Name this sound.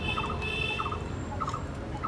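bird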